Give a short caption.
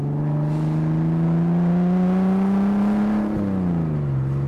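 Exhaust of a Nissan R31 Skyline's RB25DET Neo turbocharged straight-six, recorded from the rear.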